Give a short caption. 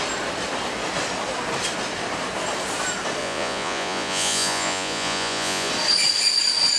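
Passenger train cars rolling on the rails with a steady rumble.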